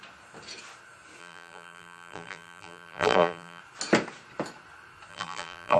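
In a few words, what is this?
cordless drill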